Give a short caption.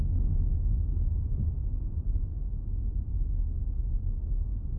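Steady low rumble of a car's engine and tyres on a wet road, heard inside the cabin.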